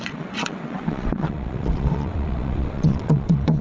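Handling noise from a metal sand scoop and a pair of bent wire-framed glasses being lifted out of it: a few sharp clicks, then four louder clicks in quick succession about three seconds in, over a steady low rumble.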